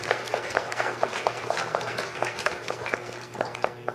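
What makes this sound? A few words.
audience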